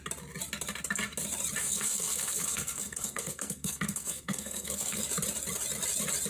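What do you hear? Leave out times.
Eggs and sugar being whisked by hand in a bowl: a fast, steady run of scraping and clinking strokes.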